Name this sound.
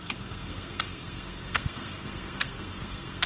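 tree cutting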